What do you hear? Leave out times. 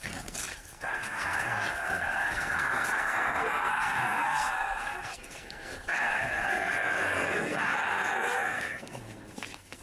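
Two Boston terriers growling as they play tug-of-war over a toy ball: two long, rough growls.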